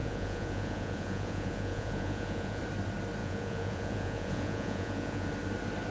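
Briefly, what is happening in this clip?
Steady machinery hum: a low drone with a few steady higher tones above it, unchanging throughout.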